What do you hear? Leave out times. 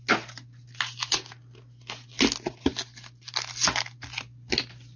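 Pokémon card blister packs being torn open by hand: the cardboard backing ripping and crinkling in short, irregular bursts with quiet gaps between.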